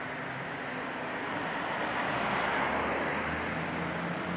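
Road traffic passing close by: tyre and engine noise from cars and fire apparatus swells about halfway through, and a low engine drone builds over the last couple of seconds as another vehicle approaches.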